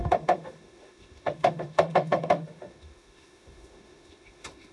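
Hand-operated oil transfer pump clacking as it is worked, in two quick runs of about five clicks a second with a short pause between, while it pushes gear oil into a final drive.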